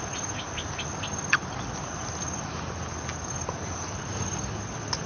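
Insects chirring steadily in the background, a high, pulsing trill with no break, with a few faint clicks over it.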